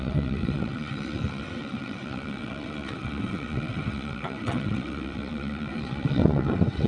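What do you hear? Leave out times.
Caterpillar hydraulic excavator's diesel engine running as the machine works, swinging a load over to a dump truck and back to dig.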